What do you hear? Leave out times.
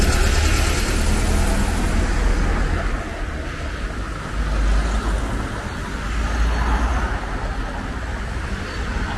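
City street traffic.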